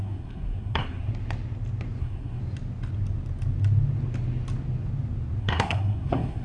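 Scattered small clicks and taps of fingers handling an opened iPhone 5's display assembly and internal connectors, with a cluster of louder clicks about five and a half seconds in, over a low steady hum.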